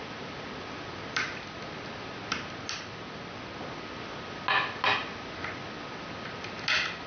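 Lock pick and tension wrench working in a Fichet 484 H ten-wafer switch lock: sharp metallic clicks at irregular intervals, about seven in all. The three loudest come around the middle and near the end, each with a short ring.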